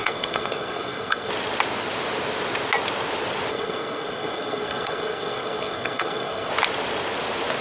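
Spike buck (white-tailed deer) feeding in leaf litter close by: a run of sharp, irregular clicks and cracks, about eight of them, over a faint steady drone of insects.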